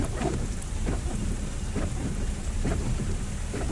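A car driving through a shallow flooded creek crossing, heard from inside the cabin: a steady low rumble from the tyres and water, broken by irregular splashes and knocks against the underside.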